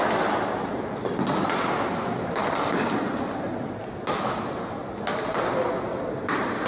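Badminton rackets striking the shuttlecock in a fast doubles rally: a string of sharp smacks, roughly one a second, ringing in a large hall.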